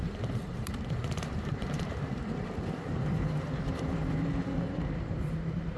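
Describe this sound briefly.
Riding noise from an e-bike on the road: a steady low rumble.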